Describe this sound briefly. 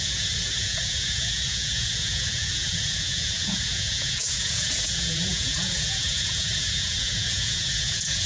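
Steady high-pitched insect chorus droning throughout, with a few sharp clicks.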